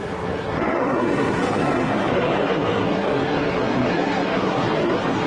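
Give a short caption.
Ocean surf breaking on a sandy beach, rising and falling as successive waves come in and wash up the shore.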